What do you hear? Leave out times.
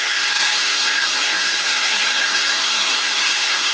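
John Frieda Volume hand-held hair dryer running steadily, a rushing air stream with a faint steady whine, swelling briefly now and then as it is moved through the hair.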